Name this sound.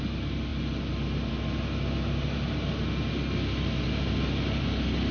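forage harvester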